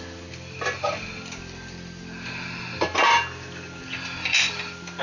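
Metal pots, lids and plates clinking and clattering as they are handled, with two louder clanks about three and a half and nearly four and a half seconds in.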